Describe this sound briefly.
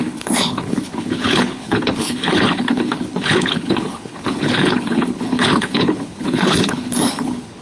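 Toy front-loading washing machine (Theo Klein Miele Softtronic) running a wash: its small motor hums steadily as the drum turns, with water sloshing and irregular plastic clicks and rattles.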